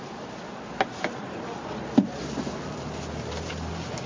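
Three sharp knocks of a knife striking a cutting board as a melon is cut: two close together about a second in, and a louder one a second later. A low engine hum builds near the end.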